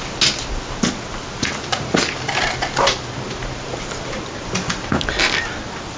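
Scattered light knocks, clicks and rustles of a guitarist sitting down on a stool and settling an acoustic guitar at the microphone.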